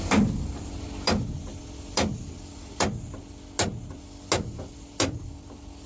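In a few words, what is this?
hammer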